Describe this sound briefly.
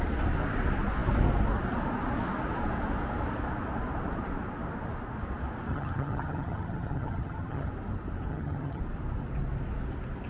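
Downtown street traffic.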